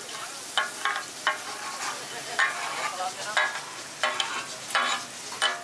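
Flat steel spatulas clanking and scraping on a large iron griddle (tawa) as minced meat is worked and gathered, about a dozen ringing strikes at an uneven pace, over the steady hiss of the meat sizzling in oil.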